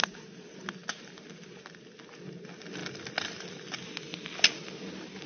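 Thick-cut bacon sizzling quietly on a wire grill over charcoal, with a few sharp pops and crackles from the fire as the fat drips onto the coals.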